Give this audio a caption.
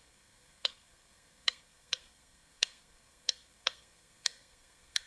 Sound effects > Objects / House appliances
TOYMisc-Blue Snowball Microphone, MCU Fidget Popper Nicholas Judy TDC
A fidget popper.